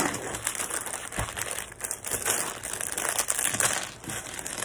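Thin plastic Lego parts bag crinkling as hands rummage through it, a continuous run of small crackles.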